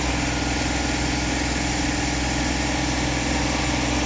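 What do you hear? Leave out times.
Parked tanker truck's engine running steadily at idle, a loud, even low hum that does not change.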